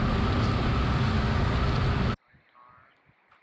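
BMW F800GS parallel-twin motorcycle riding at highway speed, engine and wind noise loud and steady on the camera microphone. It cuts off abruptly about two seconds in, leaving only faint sounds.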